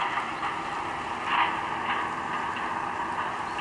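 Steady outdoor background noise, an even hiss with no clear rhythm, and one brief faint sound about one and a half seconds in.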